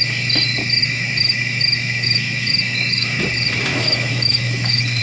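Crickets chirping in an even rhythm, about two chirps a second, over a continuous high insect trill and a low steady hum.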